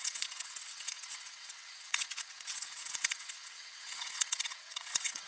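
Lined notebook paper crinkling and rustling in quick, dense crackles as it is folded, played back fast-forward.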